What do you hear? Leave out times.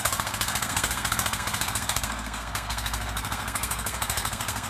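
Engine-driven well-drilling rig running.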